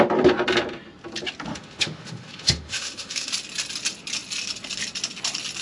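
A small sea bass swung out of the water with a splash, then a run of quick pattering and rattling as the fish flaps and wriggles on the line while being handled and unhooked.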